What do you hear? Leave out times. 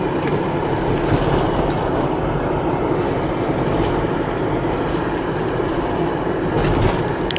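Steady road and engine noise inside a car's cabin while driving on a paved road, with scattered small ticks and rattles.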